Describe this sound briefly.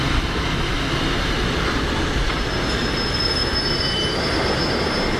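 Two coupled electric locomotives rolling past, an EF510 hauling an unpowered EF64, with a steady rumble of wheels on rail and irregular clicks over the joints and points.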